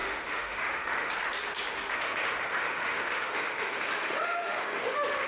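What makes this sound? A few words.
applause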